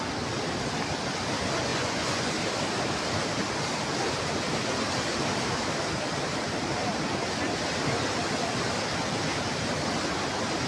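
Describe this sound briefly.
Floodwater rushing, a steady, even rushing noise with no change.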